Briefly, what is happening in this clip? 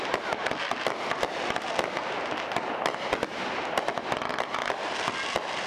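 Aerial fireworks bursting in quick succession: a dense, unbroken run of sharp bangs and crackling.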